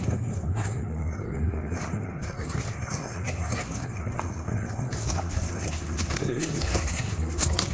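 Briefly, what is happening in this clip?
Shallow sea water lapping and sloshing against breakwater rocks, with a steady low rumble of wind on the microphone and scattered small clicks.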